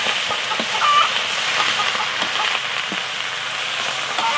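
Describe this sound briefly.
Chickens clucking in short calls now and then over a steady hiss.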